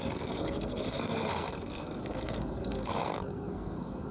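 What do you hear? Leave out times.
Vermeer FT300 stump grinder's toothed cutting wheel chewing into a tree stump over the steady run of the machine.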